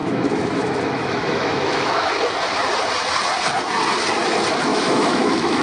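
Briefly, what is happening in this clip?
Jet noise from a Royal Netherlands Air Force F-16's single engine at full power with the afterburner lit, on its takeoff run and climb-out. The sound is loud and steady throughout.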